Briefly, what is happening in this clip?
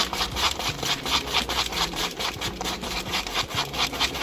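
Wooden chopsticks whipping sticky natto (fermented soybeans) round a cup.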